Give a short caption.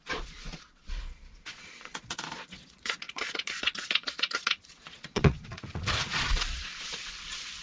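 Crinkling and scattered small clicks as a white wiping cloth is handled.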